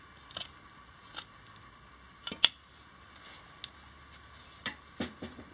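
Pathfinder Scout knife whittling a wooden stick, short sharp clicks of blade biting wood about a second apart, then a louder, sharper click about two and a half seconds in as the knife is laid on stone paving, and a few lighter clicks after.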